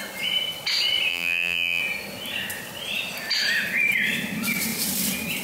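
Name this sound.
songbird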